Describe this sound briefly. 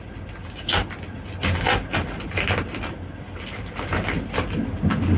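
Plastic courier envelope being torn open by hand.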